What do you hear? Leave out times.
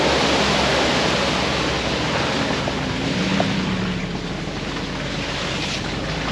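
Jeep engine running at low speed on an off-road trail.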